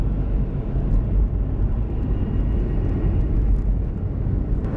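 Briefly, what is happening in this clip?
Steady low rumble of road and wind noise from a vehicle driving on a snowy interstate in blowing snow.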